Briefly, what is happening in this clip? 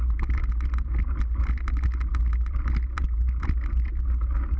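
Wind buffeting a mountain bike's action-camera microphone as a steady low rumble, with frequent short clicks and rattles from the bike and tyres running over the dirt trail.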